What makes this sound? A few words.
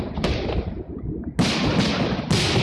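fireworks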